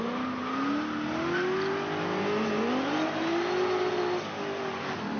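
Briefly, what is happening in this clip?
Chevrolet LS1 V8, modified to about 600 hp, in a BMW E36 drift car. It starts on a steady low engine note.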